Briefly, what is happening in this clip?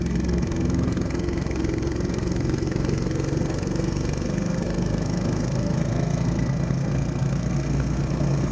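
Mini bike's small engine running under way.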